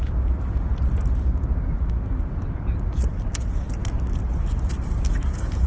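Steady low rumble of wind and handling noise on a phone microphone outdoors, with scattered faint clicks and ticks.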